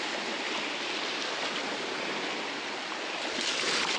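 Small waves washing steadily at the shore, with a louder wash of water between about three and a half and four seconds in.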